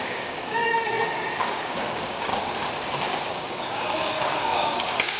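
Roller hockey play: inline skate wheels rolling over the rink floor in a steady rumble, with a short shout about half a second in and a sharp crack near the end.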